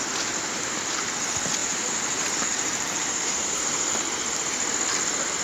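Steady high-pitched insect chorus over an even outdoor hiss. It holds constant, then drops in level just before the end.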